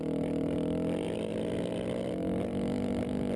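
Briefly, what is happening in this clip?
Dirt bike engine running under way, its pitch rising and dipping a little with the throttle.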